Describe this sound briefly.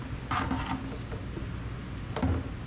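Empty plastic soda bottle handled on a concrete floor while a clear plastic hose is pushed into its neck: a few light rustles and knocks.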